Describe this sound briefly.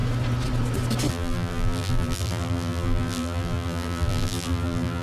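Light rustling and occasional clicks as a cardboard sheet and a plastic template are handled and marked with a pencil, over a steady low electrical hum.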